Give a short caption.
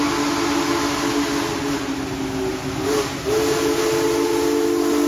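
Union Pacific Big Boy 4014 steam locomotive blowing its chime whistle in long blasts as it approaches.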